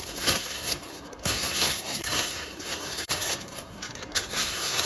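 Thin clear plastic carry bags crinkling and rustling in irregular bursts as plastic cups are slipped into them and the bags are handled.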